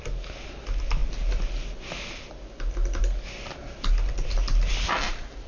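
Typing on a computer keyboard: a run of irregular key clicks with short pauses between words.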